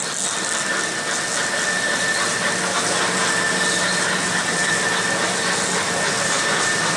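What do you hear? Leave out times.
LDPE extrusion lamination line running, a steady, loud machine hum with several constant tones over a dense mechanical noise.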